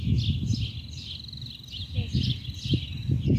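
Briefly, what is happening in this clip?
Birds chirping over and over.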